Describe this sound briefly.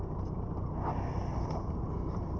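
Steady low rumble of a boat's engine running at sea, mixed with wind and water noise.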